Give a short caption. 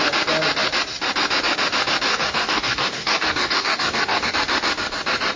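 Handheld spirit box sweeping through radio stations.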